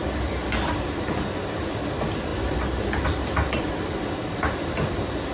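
Wooden spoon stirring shrimp in a nonstick skillet, making irregular light taps and clicks against the pan over a soft, steady hiss.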